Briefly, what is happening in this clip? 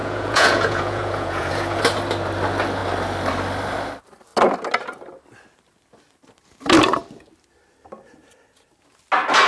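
Skid steer loader's engine running steadily as it carries a stack of lumber on its forks.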